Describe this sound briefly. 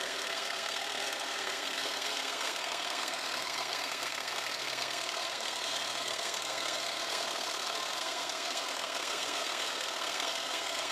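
Milling machine running an end mill through a block of plastic, a steady cutting noise with no pauses.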